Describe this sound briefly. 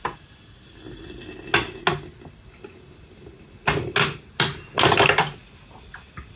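Aluminium drinks can being squeezed and handled to pour: scattered, irregular clicks and crackles, some coming in quick clusters.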